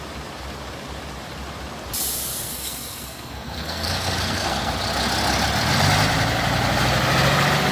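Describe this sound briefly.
Logging truck engine revving and labouring through a fast, shallow river ford, its pitch rising and falling repeatedly, over rushing water.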